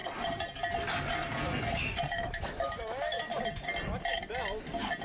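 Bull-rope bell clanging rapidly and steadily as a bull bucks. A wavering call rises and falls over it about three seconds in.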